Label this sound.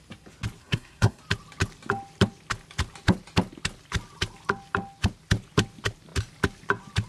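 mortar and pestle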